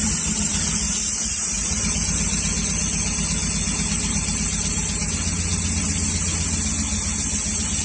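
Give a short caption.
HighTex 728-30PWW long-arm twin-needle triple-feed sewing machine stitching webbing tape onto tarpaulin edges, a steady rapid clatter of needles and feed.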